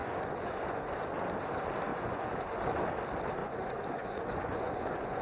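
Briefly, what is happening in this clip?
Road bicycle ridden fast in a racing bunch: steady wind rush over the handlebar camera's microphone mixed with tyre noise on the asphalt, with a few sharp clicks from the bike.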